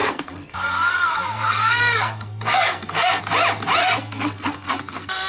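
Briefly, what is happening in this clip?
Corded electric drill driving screws into the top panel of a wooden subwoofer cabinet, the motor whining up and falling away in short trigger pulls, over and over.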